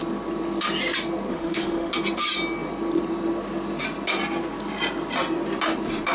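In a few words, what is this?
spatula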